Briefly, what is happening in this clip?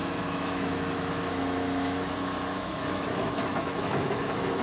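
Diesel engines of a Jordan spreader and the locomotive pushing it, running steadily under load as the spreader plows the ballast and dirt.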